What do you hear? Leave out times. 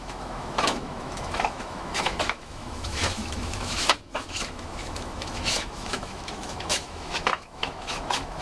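Handling noise from a handheld camera being moved about: irregular sharp clicks and knocks over a steady low outdoor hum.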